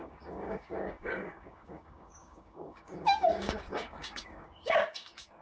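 Husky barking: two sharp barks, the first about three seconds in with a falling pitch, the second, louder one about four and a half seconds in, after some softer sounds.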